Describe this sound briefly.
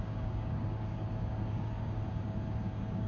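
Steady city night drone: a constant low hum with a few faint steady tones over it, and no separate events.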